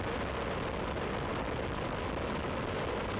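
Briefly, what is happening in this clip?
Loud, steady wind rushing over the microphone of a bicycle-mounted camera on a fast downhill descent, unchanging throughout.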